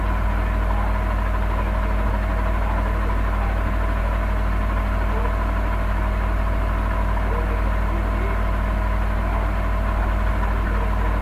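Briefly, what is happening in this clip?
Steady low mechanical hum with a few faint steady tones above it, even in level throughout.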